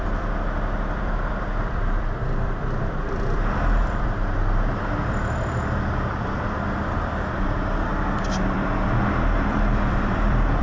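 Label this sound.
tractor engine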